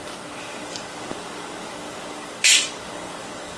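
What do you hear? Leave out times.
Close-up eating sounds: several short wet mouth and lip smacks while chewing and licking sauce off fingers.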